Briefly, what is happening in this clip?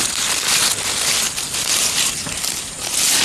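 Leafy greens being harvested by hand: leaves rustling and crinkling as plants are pulled from the soil and trimmed with a knife. It comes in irregular crackling bursts.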